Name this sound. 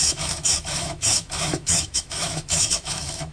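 servo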